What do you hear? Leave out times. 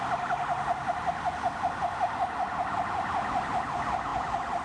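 Fire engine turning out on an emergency call.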